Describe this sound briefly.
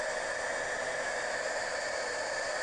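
Small handheld dryer running steadily, a constant blowing hiss with a steady whine in it.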